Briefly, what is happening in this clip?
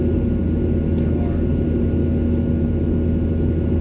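Steady cabin drone of a Boeing 737-800 in flight: the CFM56 jet engines and airflow make a constant roar with a low hum and a few steady tones, level throughout. Faint voices of other passengers come and go under it.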